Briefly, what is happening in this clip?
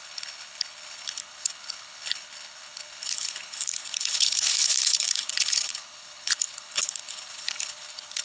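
Bubble wrap and plastic packaging crinkling and tearing in irregular bursts as graphics cards are unwrapped by hand, with short clicks and knocks in between as the cards are handled and fitted onto the rig frame.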